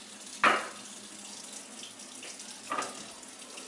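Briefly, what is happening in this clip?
A kitchen tap running into the sink, a steady rush of water.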